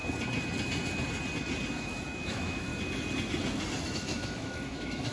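Freight train of autorack cars rolling steadily past on the rails, its wheels making a continuous loud noise with a thin, steady high whine over it.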